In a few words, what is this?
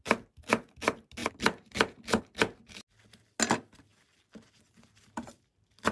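knife chopping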